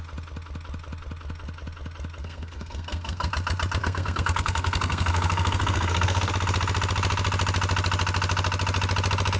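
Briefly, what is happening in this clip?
Single-cylinder diesel engine of a Kubota-type two-wheel walking tractor pulling a loaded trailer, running with a rapid, steady putter.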